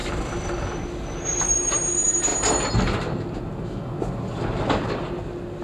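Subway train pulling up at the end of a station platform, heard from on board: a steady hum and rumble, a high thin squeal of braking wheels about one and a half seconds in that stops after a second, then a few knocks from the car, the strongest near two and a half and four and a half seconds in.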